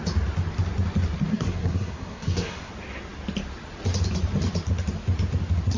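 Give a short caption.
Typing on a computer keyboard: runs of quick keystroke clicks with short pauses between them.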